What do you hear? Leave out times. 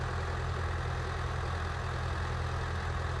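Massey Ferguson tractor engine idling steadily.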